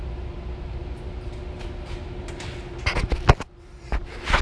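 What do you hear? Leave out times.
Steady machinery hum of a power-plant equipment room, with a held tone over a low drone.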